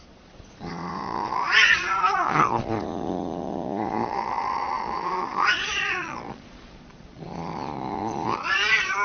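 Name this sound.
cat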